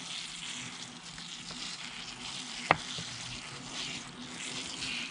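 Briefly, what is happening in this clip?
Fine spray from a watering can's rose showering onto compost in a plastic plant pot: a steady, even hiss.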